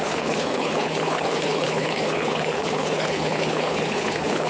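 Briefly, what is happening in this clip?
A steady hiss with a low hum beneath it and a few faint small clicks.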